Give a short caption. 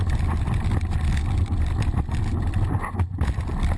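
Ride noise from a mountain bike rolling fast down a dirt track, heard through a loosely mounted handlebar action camera: a steady heavy rumble of wind buffeting and the camera shaking, with the tyre on dirt.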